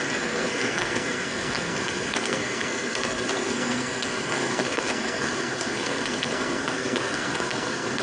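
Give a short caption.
Hand-held white bengal flare with titanium sparks burning.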